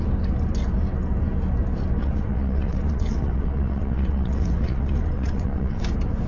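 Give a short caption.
Close-up eating sounds: biting and chewing soft bourbon chicken and rice.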